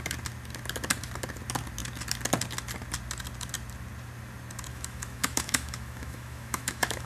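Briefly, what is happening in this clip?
Typing on an Apple MacBook's laptop keyboard: irregular runs of light key clicks with short pauses between them, over a low steady hum.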